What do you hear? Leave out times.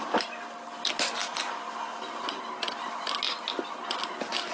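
Glass food-storage containers and their bamboo lids clinking, tapping and knocking on a kitchen countertop as fruit is packed into them.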